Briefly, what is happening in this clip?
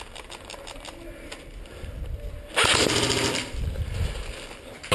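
Airsoft guns firing short full-auto bursts of rapid clattering shots, about five bursts in all, with a couple of sharp single cracks between them.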